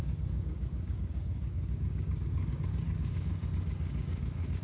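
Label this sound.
car exhaust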